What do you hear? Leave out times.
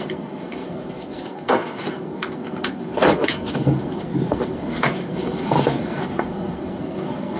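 Plastic syringe being handled on a tabletop: scattered clicks and knocks as it is picked up, its plunger drawn back and pinned with a nail.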